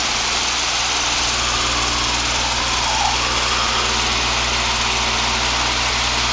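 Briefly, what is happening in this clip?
Piper PA-22/20-135 Pacer's 135-horsepower four-cylinder engine and propeller at takeoff power, a steady drone heard inside the cabin during a short-field takeoff from grass.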